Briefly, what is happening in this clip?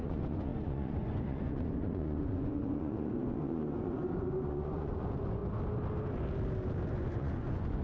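Late model stock cars' V8 engines racing, several cars together.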